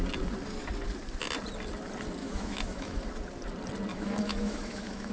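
Bicycle ridden over a bumpy grass track: a low rolling rumble with irregular clicks and rattles from the bike and the rods and bag strapped to it, over a faint steady hum.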